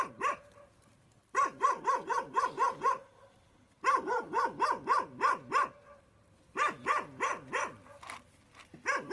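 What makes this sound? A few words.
dog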